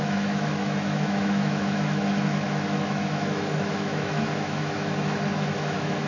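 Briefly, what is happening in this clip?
BEKO WMB 51441 front-loading washing machine running mid-cycle with water in the drum.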